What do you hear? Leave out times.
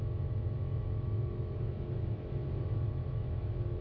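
Boeing 777-200 airliner heard inside the cabin in flight: a steady, loud low rumble and drone of the engines and airflow, with a few faint steady tones over it.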